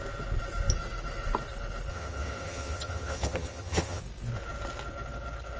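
Car engine idling, heard right at its dual exhaust tailpipes as a steady low drone, with a few sharp clicks on top.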